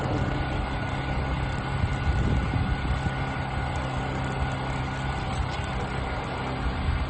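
Motorcycle engine running steadily at cruising speed, with wind buffeting the microphone.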